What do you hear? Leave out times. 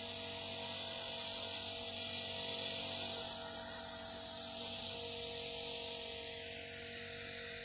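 Blade 450 3D electric RC helicopter flying.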